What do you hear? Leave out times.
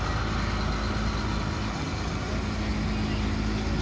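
Case IH 8920 tractor's diesel engine running steadily at a low, even pace as the tractor passes close by.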